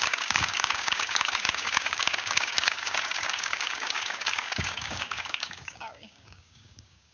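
Audience applauding: dense, steady clapping that dies away about five and a half seconds in.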